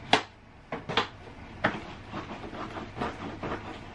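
Knocks and clunks from an Inmotion V11 electric unicycle being pushed down and bounced on its air suspension, the loudest about a third of a second in, with several more spaced through the rest.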